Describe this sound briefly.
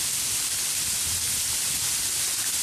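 Steady rain falling on a wet forest, an even hiss with a few single drops ticking faintly.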